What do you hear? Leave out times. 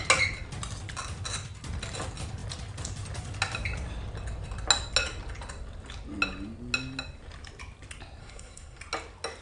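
Cutlery clinking and scraping against bowls and pots as people eat quickly, with many irregular sharp taps over a steady low rumble.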